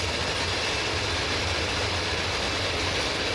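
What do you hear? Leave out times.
Passenger coaches rolling slowly along the rails during shunting, moved by a CFR 060-DA (LDE2100) diesel-electric locomotive whose Sulzer diesel engine runs with a steady low drone. The sound grows steadily louder as the train comes closer.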